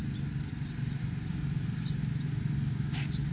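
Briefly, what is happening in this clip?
A motor vehicle's engine running close by.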